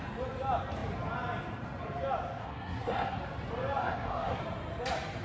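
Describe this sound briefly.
Young players' voices chattering in a large indoor hall while soccer balls are touched and kicked on artificial turf. A few sharper ball thuds stand out along the way.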